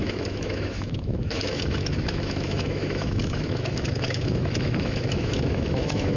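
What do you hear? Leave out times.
Mountain bike riding fast down a dirt singletrack: tyres rolling and crunching over dirt and loose stones, with the bike rattling and knocking sharply over bumps.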